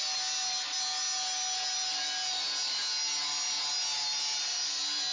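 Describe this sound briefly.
Electric angle grinder with a grinding wheel running steadily against the steel of a tractor bucket, grinding the paint off down to bare metal to prepare it for welding.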